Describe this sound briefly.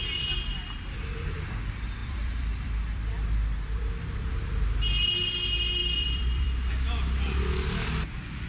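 Road traffic passing on a street.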